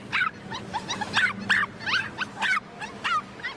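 Small dogs yipping and whining: quick, irregular, high-pitched yelps, several a second, that stop shortly before the end.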